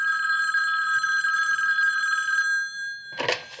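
Landline telephone bell ringing once, a steady ring lasting about two and a half seconds before it stops.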